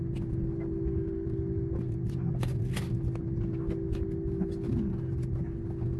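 Scattered light clicks and knocks of a drone and its controller being handled and fitted into a hard-shell carrying case, over a steady hum.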